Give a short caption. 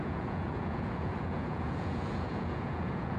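Metrolink commuter train of bilevel coaches rolling past on the rails.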